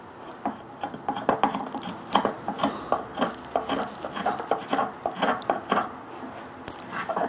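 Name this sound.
spokeshave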